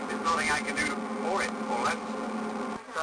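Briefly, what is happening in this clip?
Steady engine and road drone inside a vehicle moving at highway speed, under a man's voice.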